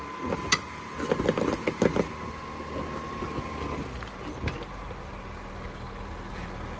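Jeep Wrangler JKU engine running low and steady at crawling speed over rocks, with a few knocks in the first two seconds and another near the middle. A thin steady high tone runs alongside and stops about four seconds in.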